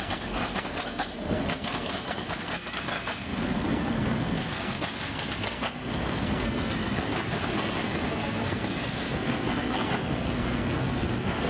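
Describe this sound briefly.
A CSX diesel locomotive rumbling past. After a cut, a diesel locomotive horn sounds in two long blasts.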